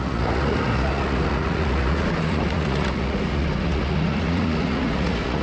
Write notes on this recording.
Small village, In the vicinity of the temple, Zoom H2n MS +XY